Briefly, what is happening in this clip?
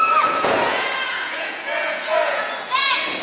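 Wrestlers' bodies hitting the ring canvas and ropes in repeated thuds and slams, under a crowd shouting and yelling throughout, with some long held yells.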